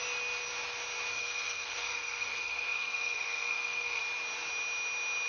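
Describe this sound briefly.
Rain falling on a metal shed roof, a steady hiss.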